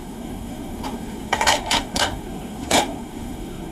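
A run of sharp plastic clicks as a Kodak Super 8 film cartridge is handled and pushed into a Super 8 camera's film chamber, a quick cluster from about one and a half seconds in, then one sharp click, the loudest, near the three-second mark. A faint steady hum sits underneath.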